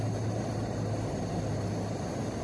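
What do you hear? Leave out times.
MSR WhisperLite International liquid-fuel stove burning steadily under a BRS far-infrared heater attachment, giving a continuous rushing burner noise.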